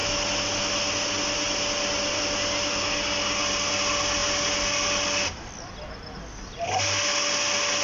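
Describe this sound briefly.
Electric motor of a Toom garden pump (house water automat) running with a steady hum and whine.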